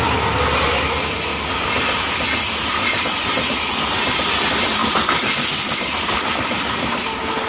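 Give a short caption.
A passenger train passing close by at speed.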